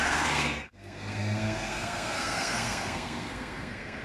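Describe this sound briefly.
Road traffic: a vehicle passing close.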